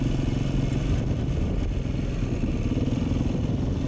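Dirt bike engine running steadily as the bike rides along a dirt trail, heard up close from on the bike, its note rising and falling a little with the throttle, under a steady rush of noise.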